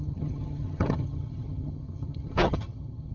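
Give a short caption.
Cab of a Ram ProMaster van rolling slowly: steady low engine and road rumble, with a few sharp knocks or rattles.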